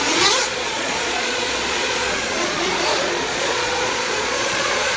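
Radio-controlled off-road race cars running around a dirt track, their motors whining and rising and falling in pitch as they accelerate and brake, with a short sharp hiss about half a second in.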